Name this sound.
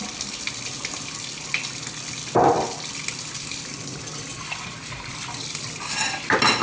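dishwashing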